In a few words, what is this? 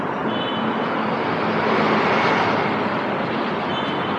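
vehicle noise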